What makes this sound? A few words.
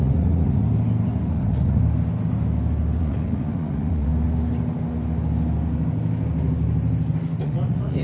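boat engine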